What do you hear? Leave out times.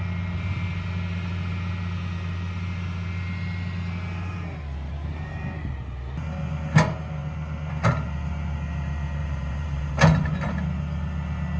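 DAEWOO 130W-V wheeled excavator's diesel engine running steadily under load.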